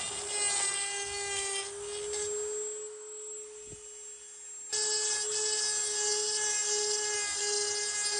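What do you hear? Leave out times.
Dremel 3000 rotary tool running at full speed with a tungsten carbide bit, grinding and smoothing the metal exhaust port of a two-stroke engine cylinder.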